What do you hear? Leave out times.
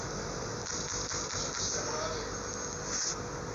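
Light taps on a tablet's on-screen keyboard as text is deleted and typed.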